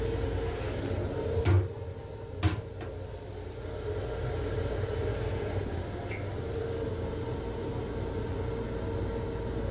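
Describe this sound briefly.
Steady running noise inside an LIRR M7 electric railcar's restroom: a constant hum over a low rumble.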